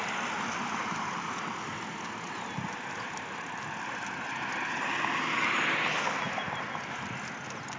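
Bicycle riding along a paved trail: a steady rush of wind and tyre noise that swells for a moment about five seconds in.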